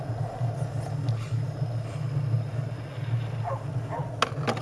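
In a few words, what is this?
RC truck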